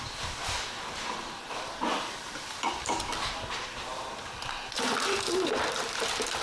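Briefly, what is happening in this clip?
Plastic bag crinkling and rustling, with scattered clicks and knocks of hard crab shells and claws against the sink and pot as live blue crabs are pulled out of the bag by hand.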